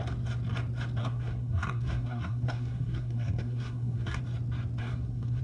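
Scissors cutting a circle out of a paper plate: a run of short, unevenly spaced snips as the blades close through the paper, over a steady low hum.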